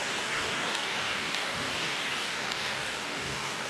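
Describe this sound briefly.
Small sea waves breaking and washing up the sandy shore.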